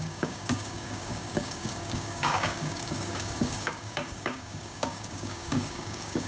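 Chopped onion frying in hot coconut oil with garlic and ginger, sizzling steadily, while a spatula stirs it and clicks and scrapes against the frying pan every second or so.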